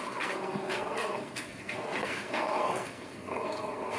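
Three-week-old puppies whimpering with short, high cries, mixed with a few light clicks, the sharpest about two seconds in.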